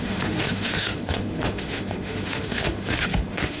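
A tarot deck being shuffled by hand: a steady run of quick, irregular card clicks and flutters.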